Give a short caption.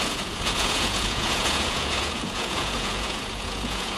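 Heavy rain pelting a car's windshield and roof, heard from inside the cabin, with tyre spray and road noise from the wet road underneath.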